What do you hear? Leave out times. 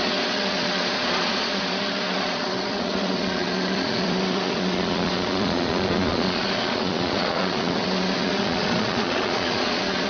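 A pressure washer's motor running steadily, with the hiss of its water spray.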